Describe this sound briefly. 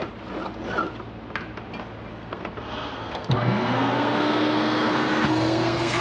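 Clicks and handling noise.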